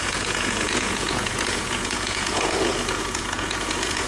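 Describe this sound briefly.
Hornby OO gauge Class 67 model diesel locomotive running slowly in reverse.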